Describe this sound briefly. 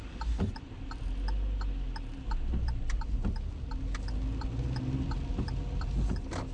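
Car engine and tyre rumble heard from inside the cabin as the car pulls away from a standstill and accelerates on a wet road.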